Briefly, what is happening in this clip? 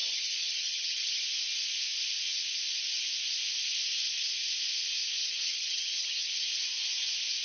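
Cicadas singing in chorus: a loud, continuous, dense high-pitched buzzing with a fine rapid pulsing in it.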